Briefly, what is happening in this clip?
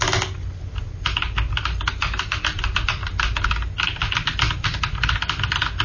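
Fast, continuous typing on a Keychron V10 mechanical keyboard with a steel plate, fitted with Homoo Sea Salt Lemon switches: a dense run of key clicks with a few brief pauses.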